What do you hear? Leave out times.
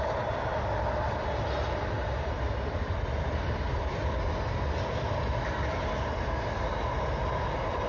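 Freight train of container wagons rolling across a railway bridge.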